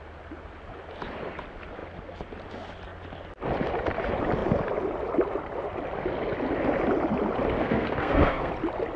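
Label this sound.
river, fly reel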